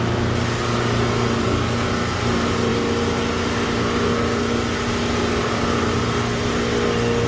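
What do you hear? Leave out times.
GMK RECO130 dry-type scrap-wire chopping machine with built-in density separator running steadily while scrap cable is fed in: a constant motor hum with several steady tones over an even grinding noise.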